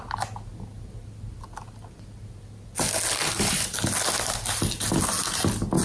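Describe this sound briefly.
Crinkly, crunchy handling of foam beads and plastic sequins.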